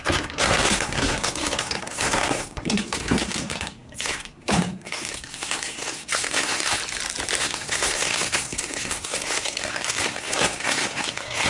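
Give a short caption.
A kraft paper pastry bag and a white paper wrapper crinkling and rustling as they are handled and opened, with many small irregular crackles.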